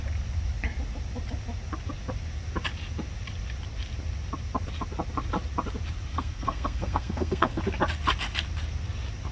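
Buff Orpington chickens clucking softly, a flock that is settling towards going in to roost. The short clucks come sparsely at first and then thicken into a quick run in the second half, with a few louder, sharper notes a little past eight seconds.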